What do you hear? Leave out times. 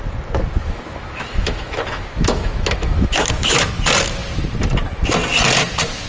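Milwaukee M18 cordless impact wrench running in several short bursts as it drives down the nuts on a bolted plate, over a steady low rumble.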